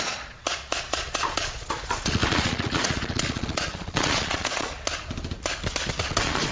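Paintball markers firing: many sharp pops, sometimes in quick runs, sometimes single, over a steady low rumble.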